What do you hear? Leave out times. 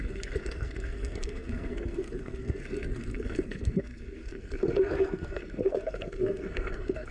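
Muffled underwater noise heard through a camera below the surface.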